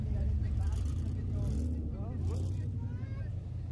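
Car engine idling with a steady low rumble.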